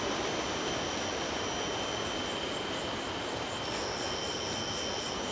Pedra Bonira, Rio de Janeiro - Small wood at night close to Rio de Janeiro (on the way to Pedra Bonita)
On the way to Pedra Bonita, very close from Rio de Janeiro, the night is arriving, some crickets and a light wind in the trees (with some squeaking wood). A few birds sometimes. Recorded by a MS Setup Schoeps CCM41+CCM8 in Cinela Zephyx Windscreen. Recorder Sound Devices 633.